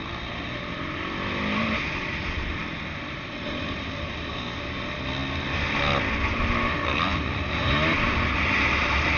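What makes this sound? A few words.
dirt bike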